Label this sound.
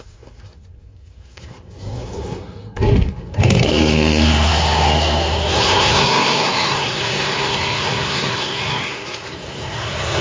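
chainsaw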